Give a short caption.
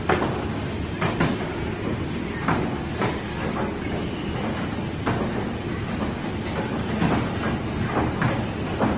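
Conveyor printing machine with a mesh belt running, a steady low rumble with irregular clicks and knocks over it.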